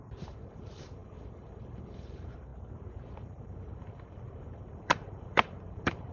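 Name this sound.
hive tool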